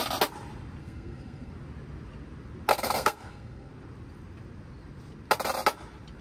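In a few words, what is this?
snare drum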